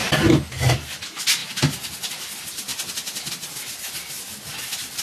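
A few knocks and thumps as a wooden chair is handled in the first second, the loudest just after the start. Then a cloth rubs the chair's wooden frame in quick back-and-forth strokes, several a second.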